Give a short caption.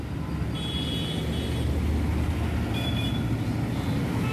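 Busy road traffic.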